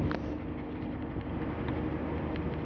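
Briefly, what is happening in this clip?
Wind rushing and road noise from a moving car with the window open, over a steady low engine hum.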